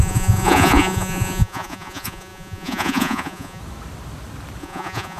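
Water sloshing as a plastic bucket is dipped and swirled in shallow pond water: three short swishes about two seconds apart, the first the loudest.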